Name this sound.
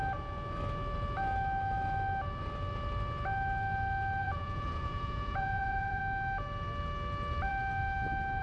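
crossing alarm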